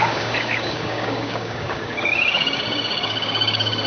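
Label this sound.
grebe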